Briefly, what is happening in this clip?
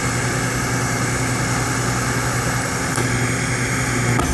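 TIG welding arc running the root pass on stainless steel pipe at about 95 to 100 amps, DC electrode negative: a steady hum with a hiss.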